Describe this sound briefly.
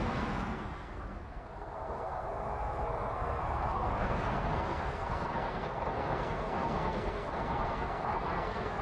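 Diesel passenger trains running past on the seawall line: a Great Western Railway train's engine and wheel rumble swells.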